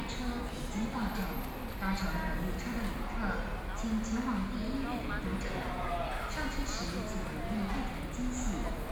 Chiayi Station, Taiwan High Speed Rail - On the platform
On the platform, Traveling by train, Train arrived, Zoom H4n+ Soundman OKM II
Taibao City, Chiayi County, Taiwan